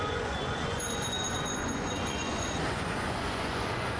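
Steady din of city street traffic with engines running, and a thin high-pitched tone sounding for about two seconds starting about a second in.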